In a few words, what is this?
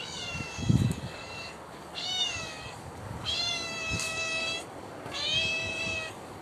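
cat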